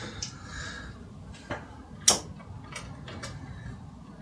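A few light, separate clicks and taps from hands handling wiring and parts in a car's engine bay, the sharpest a little past two seconds in.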